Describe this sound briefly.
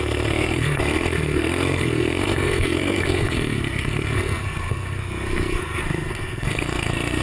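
Kawasaki KLX110 pit bike's small air-cooled four-stroke single-cylinder engine running under riding load, its revs rising and falling as the throttle comes on and off. Frequent knocks and rattles sound throughout.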